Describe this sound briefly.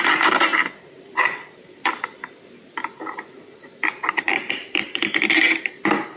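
Small bolts clinking and scraping against machined metal crankcase halves as they are fitted through by hand: a run of short metallic clicks and taps with brief pauses.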